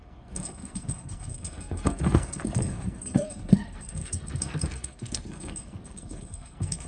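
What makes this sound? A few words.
dog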